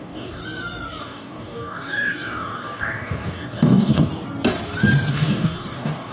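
A cat meowing, about three drawn-out meows that rise and fall in pitch. Three sharp knocks come about halfway through, the first the loudest.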